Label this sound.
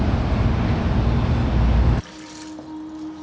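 dishes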